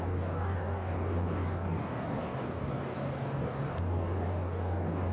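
Outdoor field-recording ambience: a steady wash of noise with a low rumble like distant traffic, which drops away for about two seconds mid-way before returning, then cuts off abruptly at the end.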